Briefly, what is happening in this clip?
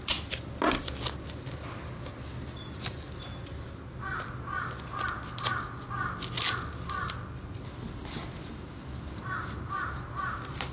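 Washi tape peeled off its roll and torn by hand.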